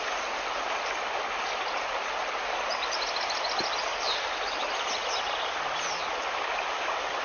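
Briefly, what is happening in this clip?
Forest stream running steadily, with short high bird chirps throughout.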